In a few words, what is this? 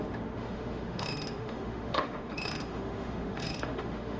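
ratchet wrench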